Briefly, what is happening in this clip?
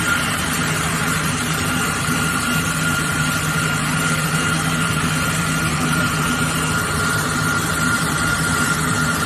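Dazzini PD1500 diamond wire saw running steadily as its wire cuts through a block of white Carrara marble: an even mechanical hum with a steady high whine over it.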